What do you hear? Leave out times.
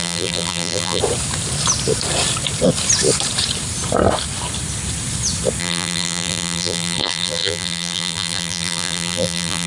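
A sow and her piglets grunting softly now and then as they graze and root in the grass.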